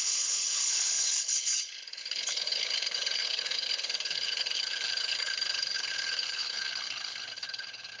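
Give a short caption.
Handheld angle grinder cutting through a flagstone, a loud high-pitched whine as the blade grinds into the stone.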